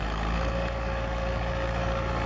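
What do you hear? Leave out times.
David Brown 990 Selectamatic tractor engine running steadily under load while pulling a plough through the soil.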